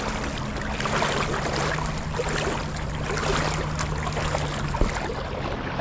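A person wading through thigh-deep river water, the water sloshing and splashing around the legs with each step. A steady low hum runs underneath.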